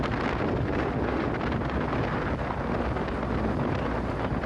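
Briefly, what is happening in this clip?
Wind buffeting the microphone of a moving car, a steady rushing with irregular gusty thumps, over the low rumble of the car on the road.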